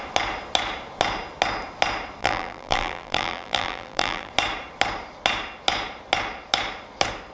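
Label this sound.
anvil hammering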